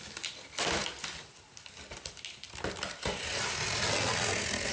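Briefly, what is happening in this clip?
Pocket knife slitting packing tape on a cardboard box.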